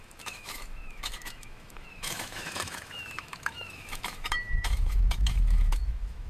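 A small steel shovel scraping and scooping hot coals out of a steel fire-pit ring, with clinks and crunches of coal on the blade as they are lifted and dropped onto a pile. A low rumble comes in about four and a half seconds in.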